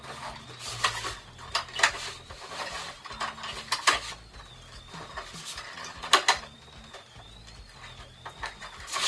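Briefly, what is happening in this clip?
Scattered clicks and knocks from hand-handling a Volvo estate's load-space cover blind, its plastic roller and end caps knocking and the fabric being rolled up onto the roll.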